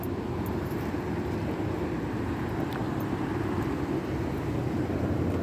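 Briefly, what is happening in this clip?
Steady vehicle noise with a low, even engine hum and a few faint clicks.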